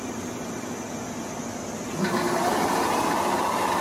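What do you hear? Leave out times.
Parked limited express electric train humming steadily at standstill.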